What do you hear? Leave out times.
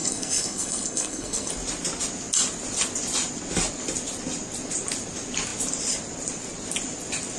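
Close-up eating sounds: chewing and wet lip-smacking while eating rice by hand, with fingers mixing food on a metal plate. Irregular small clicks and smacks, a few louder ones scattered through.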